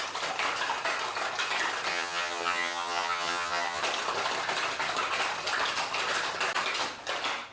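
Ice cubes rattling hard inside a metal cocktail shaker, shaken fast and steadily to chill the cocktail, stopping near the end.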